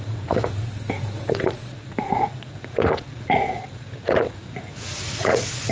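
Close-up gulping of beer from a plastic mug: a run of separate swallows, the loudest about three seconds in. A steady hiss starts about five seconds in.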